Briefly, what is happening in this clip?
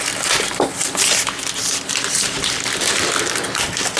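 Plastic shipping packaging crinkling and tearing as it is cut open with a knife and pulled apart: irregular rustling with scattered sharp clicks and scrapes.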